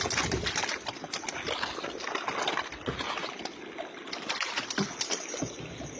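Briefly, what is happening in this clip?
Water sloshing and splashing against a small wooden boat, with scattered sharp knocks and slaps.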